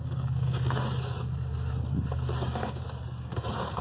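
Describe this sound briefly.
Irregular rustling and knocks from a handheld camera being moved and handled.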